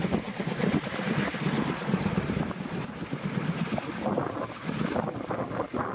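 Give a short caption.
Kaman K-MAX K-1200 helicopter taking off and flying away: the rapid, rhythmic beat of its twin intermeshing rotors over the steady noise of its turboshaft engine.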